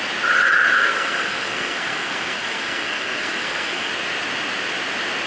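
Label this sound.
breathing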